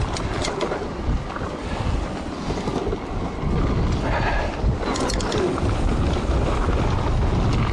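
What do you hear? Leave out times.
Wind buffeting the action camera's microphone and tyres rumbling over a dirt trail during a mountain-bike descent, with scattered rattles and knocks from the bike.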